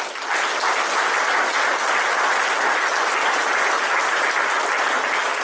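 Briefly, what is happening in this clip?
A large seated audience applauding steadily after a speech ends, the clapping starting abruptly and holding at an even level.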